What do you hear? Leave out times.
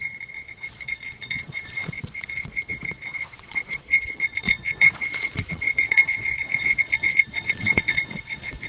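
Basset hound whining steadily and excitedly in one high, pulsing note while she digs at a burrow, over scratching and rustling of earth, pine needles and brush.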